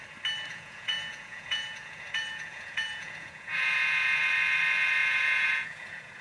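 Tsunami sound decoder in a model RS3 diesel locomotive, playing its bell at about one and a half strikes a second, then a single horn blast of about two seconds a little after the middle. The horn is the decoder's stock horn, not yet changed.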